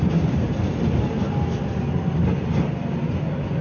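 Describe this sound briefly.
Tatra T3E tram running along the track, heard on board: a steady low rumble of wheels on rails with a few sharp clacks spread through it.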